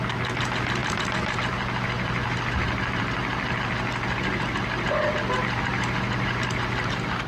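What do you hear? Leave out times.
Sony EF60 cassette wound by hand with a pencil through its hub: a rapid, even clicking and rattling of the plastic reels and hub turning.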